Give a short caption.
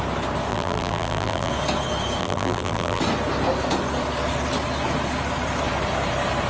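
Large forklift's engine running steadily under load as it holds and lowers a heavy lathe, its note shifting a few times.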